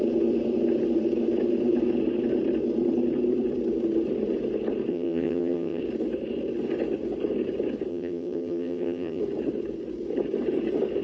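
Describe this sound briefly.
Bass boat running at speed: outboard motor, wind and hull-on-water noise, heard through a computer's speakers.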